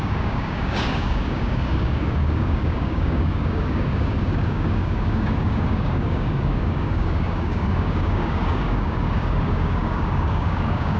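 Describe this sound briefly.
City street traffic.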